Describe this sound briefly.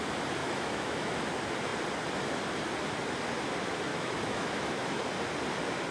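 A mountain river swollen and muddy after a typhoon, rushing through white-water rapids over rocks: a steady, loud rush of water.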